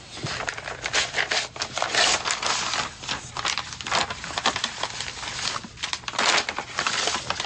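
Paper and cardboard packaging being handled at a table: irregular rustling and crinkling with short scrapes and knocks, loudest about six and a half seconds in.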